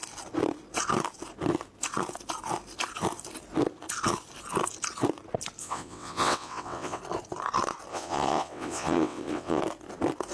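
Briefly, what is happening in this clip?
Hard clear ice crunched and chewed between the teeth in a quick, steady run of crisp cracks, close to a clip-on microphone.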